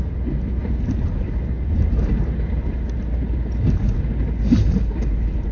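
Steady low rumble of a car in motion, heard from inside the cabin: engine and tyre noise with no sharp events.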